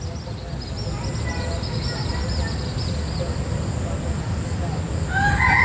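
A rooster crowing once near the end, the loudest sound here. Before it, a faint rapid series of high chirps from a small bird, over a steady high hiss.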